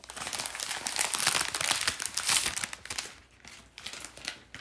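Plastic packaging crinkling as it is handled: dense crackling for about three seconds, then a few scattered crackles.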